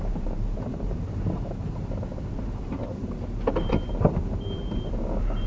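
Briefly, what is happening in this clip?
A vehicle's engine idling, heard from inside the cab, with the turn-signal indicator ticking steadily through most of the turn.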